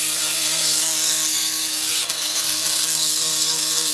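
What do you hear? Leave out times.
Small cordless grinder running steadily with its grinding bit against steel, grinding the sharp corners off a pitman arm puller: a steady motor whine under a hiss of grinding.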